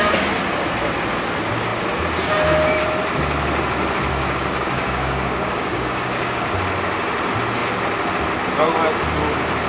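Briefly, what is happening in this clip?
Steady city street noise: passing traffic with indistinct voices nearby.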